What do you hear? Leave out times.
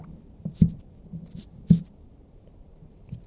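A Siamese cat biting and pawing a roll of clear packing tape on a cloth-covered table: scattered light taps and scratchy rustles.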